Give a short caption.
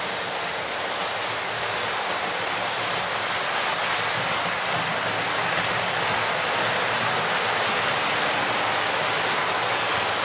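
Model trains, Class 43 HST sets among them, running round a model railway layout: a steady, even rushing whir of small motors and wheels on the track.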